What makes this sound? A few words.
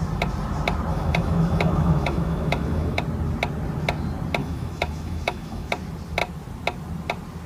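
solar toy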